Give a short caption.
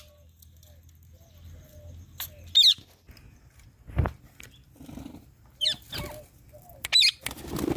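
A flock of parrots, Indian ringneck parakeets among them, giving short, sharp squawks and screeches.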